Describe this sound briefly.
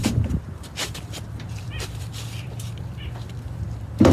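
Steel cab door of a 1948 Ford F1 pickup being swung shut against its frame: four loud, irregularly spaced thunks, with lighter knocks and latch clicks between. The door is being test-closed while its hinges are adjusted, because it sits out of line with the cab.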